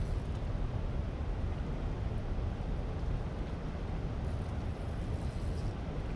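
Steady rushing noise of water churning in the outflow below a dam, with wind buffeting the microphone.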